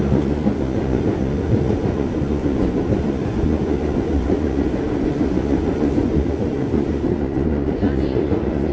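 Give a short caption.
Staten Island Railway R44 subway car running along the line: a steady rumble with clatter of the wheels over the rails, holding even throughout.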